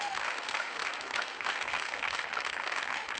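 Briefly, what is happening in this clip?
A group applauding steadily, with a few voices over the clapping.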